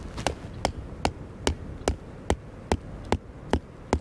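An even series of sharp knocks, about two and a half a second, all of much the same loudness.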